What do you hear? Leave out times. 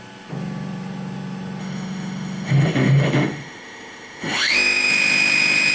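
Stepper motors driven by a four-axis microstepping driver.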